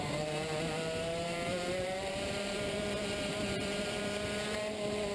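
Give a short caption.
Rotax Max 125cc two-stroke kart engine at racing revs, heard onboard. Its pitch drops as the driver lifts off for corners and climbs in long pulls on the straights.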